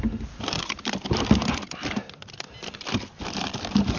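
Plastic bait packets crinkling and rustling as a hand rummages through a boat's deck storage hatch, with irregular clicks and knocks and a heavier knock at the start as the hatch lid is lifted.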